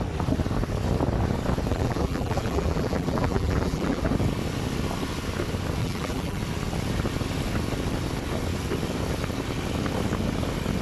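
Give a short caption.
Motorboat engine running steadily under way across open sea, with wind buffeting the microphone and water rushing past the hull.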